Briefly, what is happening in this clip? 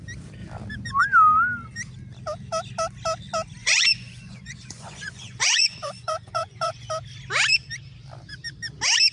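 White Indian ringneck parakeet calling: wavering warbled whistles, quick runs of short repeated pips and sharp chirps.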